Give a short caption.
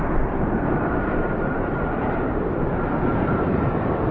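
Jet airliner engines on landing approach.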